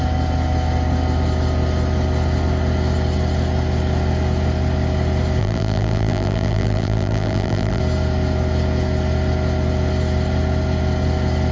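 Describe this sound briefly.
Kubota D1105 three-cylinder diesel engine of a vacuum excavator running steadily.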